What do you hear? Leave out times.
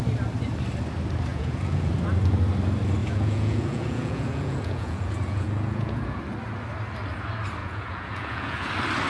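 City street traffic.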